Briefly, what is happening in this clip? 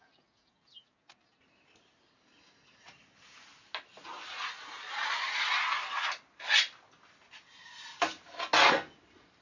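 A long spirit level being slid and set down on plywood floor boards, with a pencil scratching along it to rule lines.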